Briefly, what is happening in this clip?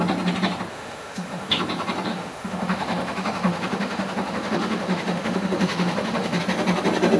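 A metal scratcher tool scraping the coating off a paper scratchcard in rapid, faint back-and-forth strokes.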